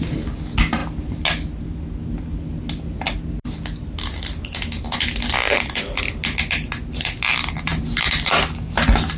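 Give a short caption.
Handling noise from the plastic housing of a Logitech Marble Mouse trackball being taken apart: scattered clicks, and plastic knocking, rubbing and scraping as the shell is turned over and pried apart. The noise comes in two busy stretches with a quiet spell between.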